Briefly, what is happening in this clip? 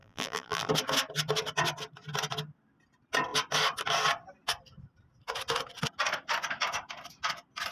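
Sandpaper rubbed by hand over a truck's steel body panels and white body filler, smoothing the filler before paint.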